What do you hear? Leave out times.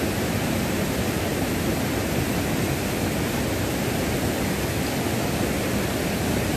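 Steady rush of fast water over rocks in a mountain stream and small waterfall.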